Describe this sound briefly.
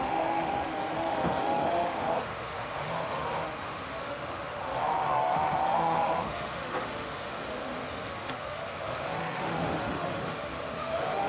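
Compact tracked excavator's diesel engine running, with a wavering hydraulic whine that rises in spells as the boom and bucket push the machine up onto a truck bed under load.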